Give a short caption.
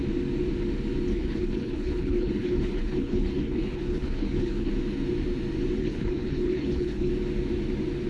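Steady low cabin rumble of a Boeing 787 taxiing on the ground, heard from inside the cabin: engines at idle and the airframe rolling along the taxiway.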